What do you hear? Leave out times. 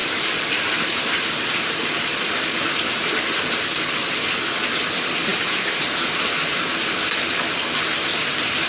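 Steady rain-like hiss with a few sharp, single clicks of a spoon against metal dishes while vegetables are being stuffed.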